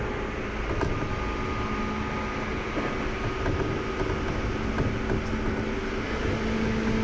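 Seibu 2000 series electric train running, heard from inside the car: a steady rumble of wheels on rail with faint steady motor whine.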